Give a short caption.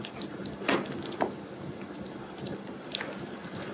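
Kitten eating dry kibble from a plastic bowl: faint crunching and chewing, with a few sharper crunches or clicks scattered through.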